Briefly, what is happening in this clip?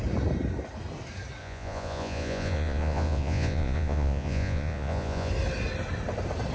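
Double-stack intermodal container well cars rolling past close by: a steady heavy rumble of wheels on rail with clicking from the wheelsets and a faint, thin squeal from the wheels.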